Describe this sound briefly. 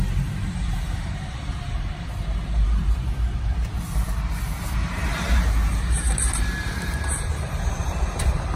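Steady low road and engine rumble inside a Jeep's cabin as it cruises at highway speed.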